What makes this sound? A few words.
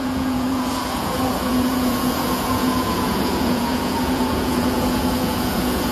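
metro train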